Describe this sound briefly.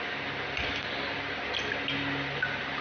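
Milk spooned from a plastic spoon over ice cubes and jelly in a glass, faintly dripping and trickling.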